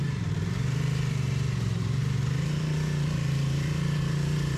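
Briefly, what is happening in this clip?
Adventure motorcycle's parallel-twin engine running under way.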